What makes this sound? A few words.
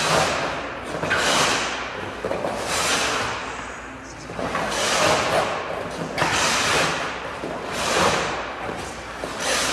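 ice skates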